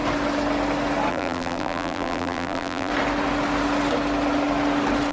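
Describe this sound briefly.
Belt-driven rotating drum machine running steadily.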